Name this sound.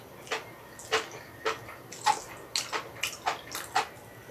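utensils on pan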